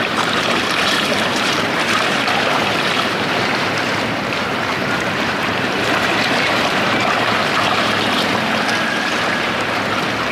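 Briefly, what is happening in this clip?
Water rushing and splashing in a cruise ship's wash beside the quay.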